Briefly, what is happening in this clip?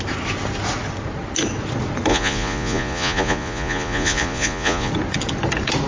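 Metal brake parts and hand tools being handled at a van's front brake caliper.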